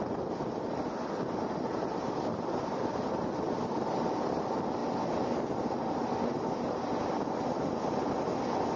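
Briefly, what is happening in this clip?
Steady road noise from a car cruising at highway speed: tyres rolling on the freeway surface and wind rushing over the microphone, even and unbroken throughout.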